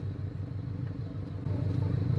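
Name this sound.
car engine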